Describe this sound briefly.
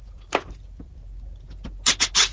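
DeWalt XR cordless drill boring holes in walnut panels for screw-in nuts, run in bursts.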